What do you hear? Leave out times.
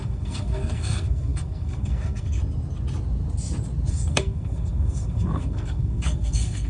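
Hands handling a removed scooter side cover, with scattered light rubbing and scraping and a few sharp clicks, over a steady low rumble.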